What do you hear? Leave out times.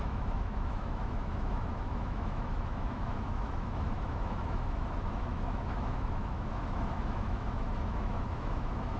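Mercedes-Benz Travego coach cruising on the highway, heard from inside at the front: a steady low drone of engine and road rumble that stays even throughout.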